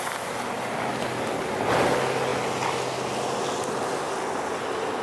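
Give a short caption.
Road traffic.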